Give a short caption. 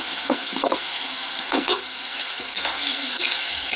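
Frog meat frying in an iron wok, stirred with a metal spatula.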